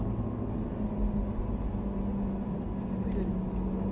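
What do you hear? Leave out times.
Ferrari 458 Italia's 4.5-litre V8 heard from inside the cabin, pulling away and accelerating gently at moderate revs.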